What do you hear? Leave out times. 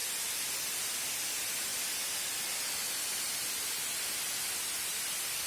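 Sandblasting nozzle blasting abrasive onto metal pipe frames: a loud, steady, even hiss.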